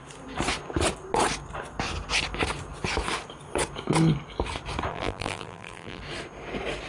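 Drinking the last of the broth straight from an instant noodle cup: irregular sips and swallows with small clicks from the mouth and the cup.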